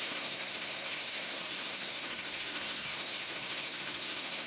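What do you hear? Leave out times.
Gas-fired Accucraft AC-12 Gauge 1 live-steam locomotive under steam and running its valve gear on a test stand: a steady hiss of steam and mechanical running noise.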